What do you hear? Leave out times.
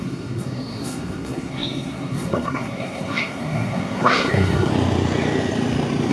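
Short, high chirping calls of small animals over a steady low outdoor background.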